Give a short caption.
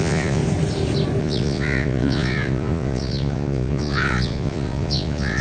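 Birds calling.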